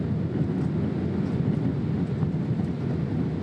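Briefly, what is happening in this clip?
Cabin noise of a Boeing 787-8 Dreamliner on the ground, heard from an economy seat behind the wing: a steady engine and airframe rumble from its Rolls-Royce Trent 1000 engines.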